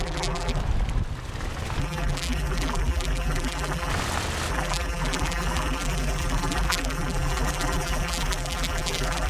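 Wind buffeting the microphone and tyre noise from a car driving over a wet dirt track, a steady loud rush and rumble, with wet sand and grit thrown off the front tyre.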